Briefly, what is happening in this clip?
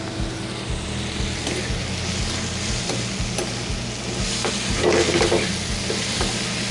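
Chorizo and nopales sizzling in a frying pan while a metal spoon stirs them.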